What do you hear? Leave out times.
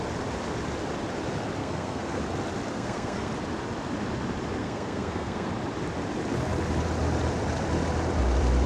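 Small mountain creek rushing steadily over a rocky cascade.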